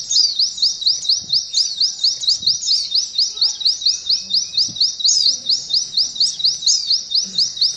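Oriental white-eye (pleci) singing a long, unbroken canary-style trill: a short rising note repeated about five times a second, high and fast without a pause.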